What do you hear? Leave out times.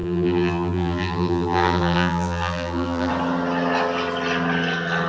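A steady low engine drone, its pitch shifting slightly now and then.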